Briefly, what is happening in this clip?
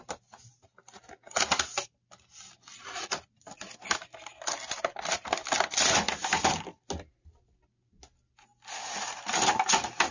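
Cardboard Funko Pop window box being opened by hand and the vinyl figure pulled out of its plastic packaging: irregular rustling and crinkling of cardboard and plastic.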